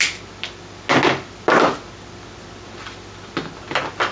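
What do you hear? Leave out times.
Scattered light clicks and knocks of small hand tools being handled and set down on a cutting mat during soldering, about a dozen in all, with a faint steady hum beneath.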